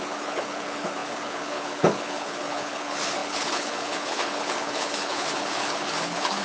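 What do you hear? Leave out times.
Clothes being handled over a steady room hum.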